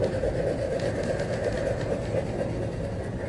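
A gray crayon rubbing on paper as it is scribbled over a drawing in small loops: a faint, steady scratchy shading sound.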